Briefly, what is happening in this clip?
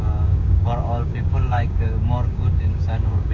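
Voices talking inside a moving Honda taxi, over the car's steady low engine and road rumble in the cabin.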